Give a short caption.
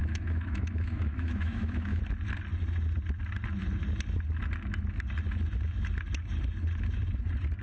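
Steady low rumble of wind buffeting and road vibration, picked up by a GoPro Hero 2 in its housing on a moving bicycle's seat post.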